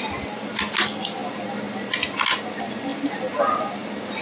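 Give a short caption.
Computer keyboard keystrokes and mouse clicks, short sharp clicks coming singly and in small clusters with pauses between.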